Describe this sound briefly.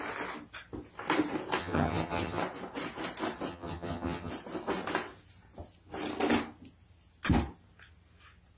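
Repotting handling sounds: rustling and scraping of potting soil and the plant's leaves while the plant is set into a plastic pot and the soil is pressed down around it, with three sharp knocks against the pot.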